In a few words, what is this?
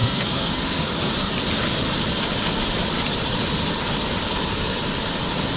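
insects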